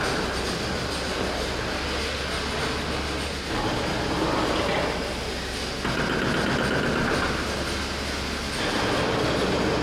EC-1 młoty 2
EC-1 Lodz